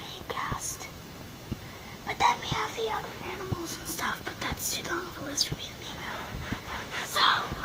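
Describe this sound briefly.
A child whispering in short, quiet bursts.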